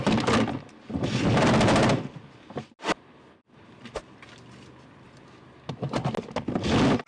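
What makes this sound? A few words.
plastic parts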